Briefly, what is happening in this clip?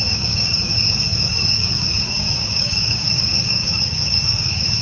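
Steady background drone: a constant high-pitched whine in several tones over a low rumble, unchanging throughout.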